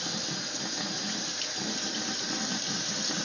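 Kitchen faucet running in a steady stream into the sink, the water splashing over a slotted turner as it is scrubbed with a sponge under the tap.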